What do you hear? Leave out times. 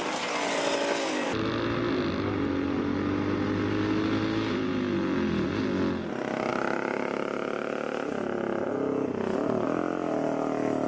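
Racing motorcycle engines at speed, their pitch repeatedly rising and falling as they rev and sweep past, with a few abrupt jumps in the sound.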